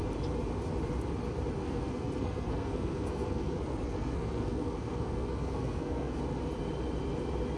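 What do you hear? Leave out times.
Steady cabin noise inside an Airbus A321 airliner in flight: a dense, even rush of airflow and engine drone heard from a window seat, with a faint high whine.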